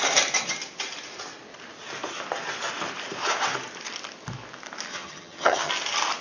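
Cardboard box lid lifted off and the box's contents handled: rustling of cardboard and packing with scattered light taps and clatter, a low thump a little under four and a half seconds in and a sharper knock about a second later.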